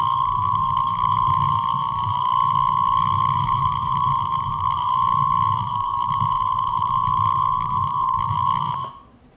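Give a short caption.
Shortwave radio picking up electrical interference from a household appliance's DC motor: low radio noise.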